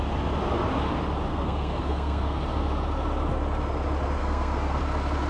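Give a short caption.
Heavy truck's diesel engine running steadily.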